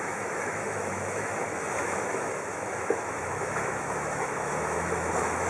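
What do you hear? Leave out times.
Jeep Wrangler Rubicon's engine working through a deep mud- and water-filled trench, with the tyres churning and sloshing the muddy water.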